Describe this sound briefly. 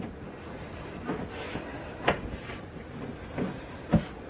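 A small wet dog rolling and rubbing herself dry on towels on a carpet: towel rustling with scattered soft knocks.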